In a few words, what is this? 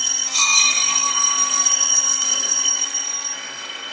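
altar bell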